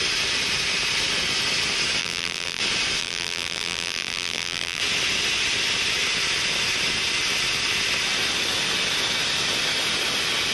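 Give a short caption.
Horizontal band sawmill running and cutting through a large log: a steady, loud mechanical noise.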